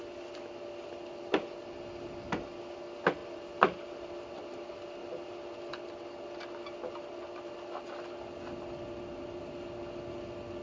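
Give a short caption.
A steady hum with two held tones runs throughout.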